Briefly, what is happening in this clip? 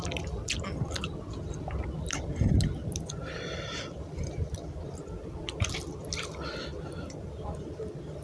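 Close-miked wet chewing of a mouthful of fish curry and rice, with many sharp wet clicks, and squishing as fingers work rice into the curry gravy.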